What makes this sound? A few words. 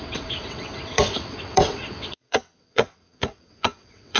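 wood chopping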